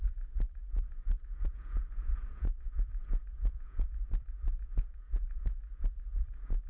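Muffled thuds of a runner's footfalls on a dirt trail, about three a second, jolting the body-worn camera.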